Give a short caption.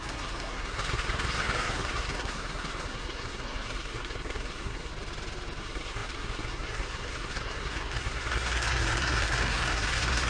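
An 18-inch Dayton Audio subwoofer driver in free air, driven with a roughly 20 Hz tone by a Kenwood KA-7100 amplifier turned up toward full power. It makes a rapid pulsing rumble while things on the bench shake and rattle.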